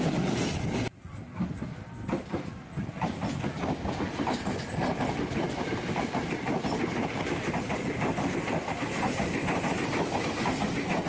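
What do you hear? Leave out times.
Ex-Tokyo Metro 6000 series electric commuter trains passing close by, with steady wheel-on-rail running noise.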